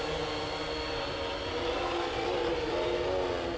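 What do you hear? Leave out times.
Electric motors and propellers of an R/C Lunar Module quadcopter in flight.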